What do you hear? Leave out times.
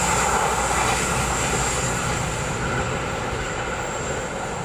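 Passenger train coaches rolling past on a curve.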